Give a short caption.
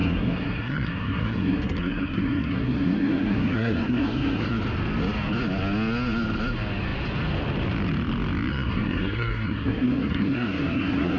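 Several motocross bikes running on the track, their engines overlapping and revving up and down over and over as the riders work the throttle.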